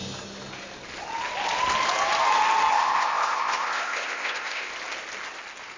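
Theatre audience applauding, the clapping swelling about two seconds in and then fading out.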